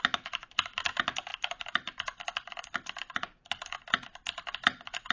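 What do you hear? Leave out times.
Continuous typing on a Doro67 custom mechanical keyboard with lubed Cherry MX retooled black linear switches and XDA keycaps, with a few short pauses. The key strokes are smooth and muted.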